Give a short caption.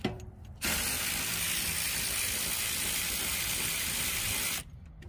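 A few clicks from a ratchet on a rear brake caliper bolt.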